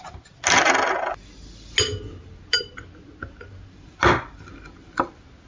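Small clicks and taps of a plastic key fob shell being handled: a short scraping rub about a second in, then a few sharp separate clicks, the loudest about four seconds in, as a screwdriver is set to the coin cell to pry it out.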